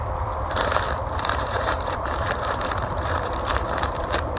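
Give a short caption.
Black plastic hive wrap rustling and crinkling as gloved hands press and tuck it down over the insulation, with many small scattered crackles.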